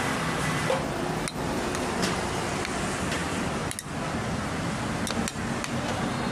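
Metal kitchenware clinking: a metal bowl and spatula knock against an aluminium pot while marinated chicken pieces are scooped. There are several short, separate clinks over a steady background noise.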